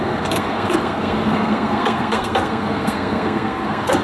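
A few light metallic clicks and knocks as a thin-legged folding metal stand is set down and handled, the sharpest near the end, over a steady outdoor background hiss.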